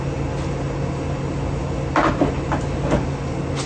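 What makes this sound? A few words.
kitchen items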